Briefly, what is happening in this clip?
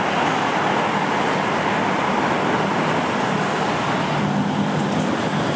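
Steady city street traffic noise, with the hum of vehicle engines passing now and then.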